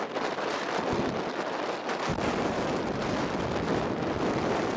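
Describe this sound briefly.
Wind buffeting the microphone.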